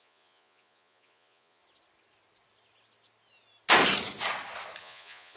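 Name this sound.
rifle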